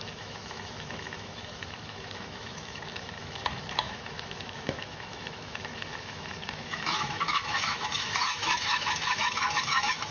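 Melted butter sizzling in a saucepan as flour is added, with a few light clicks. About six and a half seconds in, a whisk starts scraping rapidly around the pan, louder, working the flour into the butter to make a roux.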